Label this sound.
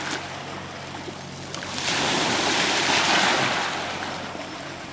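lake waves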